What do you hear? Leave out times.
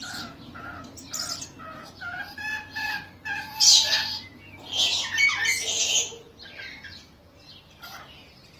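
Blue-streaked lory (Eos reticulata) calling.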